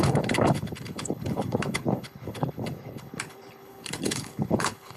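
Scattered light knocks and clicks from metal roofing panels being handled and stepped on, irregularly spaced, after a short rush of noise at the start.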